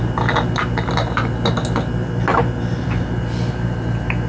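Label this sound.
bottle cap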